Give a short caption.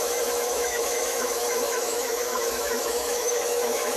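Plastic zip bag rustling as crushed candy cane is tipped out.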